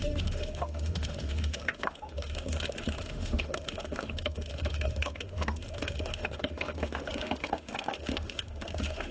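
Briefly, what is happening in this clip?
Underwater sound picked up by a GoPro in its waterproof housing: muffled water noise with a dense, steady crackle of small clicks.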